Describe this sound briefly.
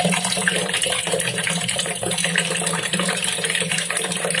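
Water running steadily into a tub already holding water, splashing on the surface.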